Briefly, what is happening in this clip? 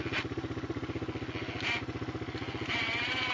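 Four-wheeler engine idling steadily while the electric winch on its front runs in several bursts with a wavering whine, winding in cable to raise wooden forks carrying a pallet.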